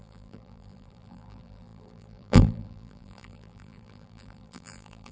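One heavy knock about two and a half seconds in, ringing out briefly, followed near the end by a few light clicks and knocks of parts being handled.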